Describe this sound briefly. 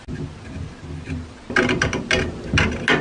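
Small clicks, scrapes and metallic clinks of a screwdriver working the screws of a pressed-steel 1930 Meccano toy seaplane as it is taken apart.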